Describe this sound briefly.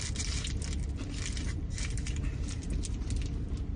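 Chewing a burrito and the crinkle of its paper wrapper, coming and going in spells, over a low steady hum.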